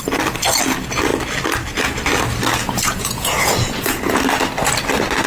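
Mouth sounds of sipping a jelly drink through a straw and chewing: an irregular, quick run of wet clicks and crunches.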